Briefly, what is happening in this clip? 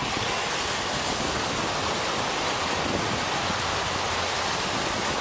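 Steady wash of small surf breaking and running up a shallow sandy beach, with wind rumbling on the microphone.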